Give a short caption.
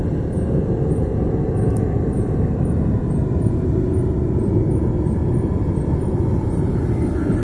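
Steady low rumbling noise.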